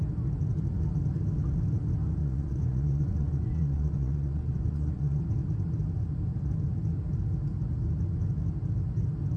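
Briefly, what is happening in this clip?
Steady low rumble inside the cabin of a Boeing 747-8 Intercontinental airliner: engine and airflow noise, even throughout, with no rise or fall.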